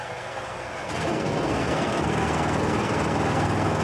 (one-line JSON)
{"title": "Extraodinarily loud building site, Queen Victoria St, London, UK - Extraordinarily loud building site amplified by the narrow passage", "date": "2022-05-17 17:08:00", "description": "The narrow passageway between the site and the City of London School amplifies the drilling and demolition sounds to even higher levels.", "latitude": "51.51", "longitude": "-0.10", "altitude": "17", "timezone": "Europe/London"}